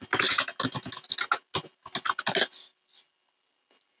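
Computer keyboard typing: a quick run of keystrokes as a single word is typed, stopping about two and a half seconds in.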